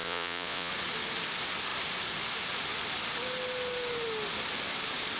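Many fountain water jets spraying up and splashing back down into the pond, a steady hiss of falling water.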